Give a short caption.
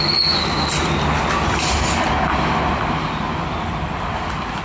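Skateboard wheel bearing being pressed by thumb into the wheel's hub.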